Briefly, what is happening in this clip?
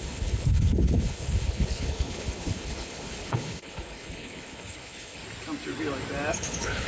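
Bungee cord being worked through the deck fittings of a plastic kayak.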